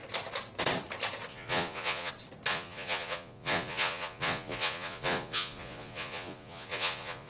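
Nerf foam-dart blaster fired over and over, a sharp snap with each shot, about two to three a second at uneven intervals.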